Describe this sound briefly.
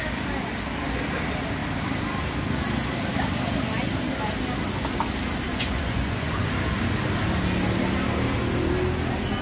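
Steady rumble of street traffic, with people talking over it.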